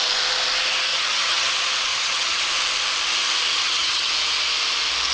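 Angle grinder running steadily at full speed with a high whine, its disc cutting through a vinyl siding window-trim profile.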